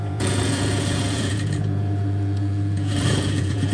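Industrial lockstitch sewing machine starting to stitch about half a second in and running at a rapid, even stitch rate, easing briefly in the middle before running on. A steady motor hum lies underneath.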